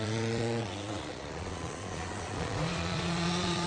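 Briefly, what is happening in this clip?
Small single-speed moped engines, modified for the rally, revving as riders pass one after another. Their pitch rises and falls several times.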